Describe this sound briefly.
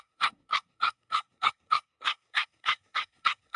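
German Shepherd dog panting.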